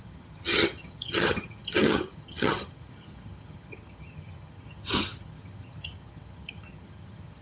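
A person slurping cold soba noodles: four quick, loud slurps about half a second apart, then a fifth a couple of seconds later. A couple of faint clicks follow near the end.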